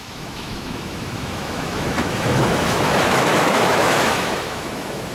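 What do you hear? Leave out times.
Sea waves breaking and washing up a pebbly beach.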